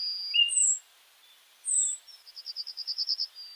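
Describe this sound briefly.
Songbirds singing and calling.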